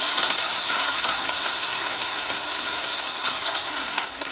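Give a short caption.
Countertop blender running at full speed, crushing ice for a frozen mango margarita.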